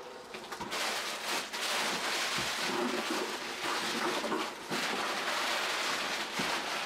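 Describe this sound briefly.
Cardboard box flaps opened.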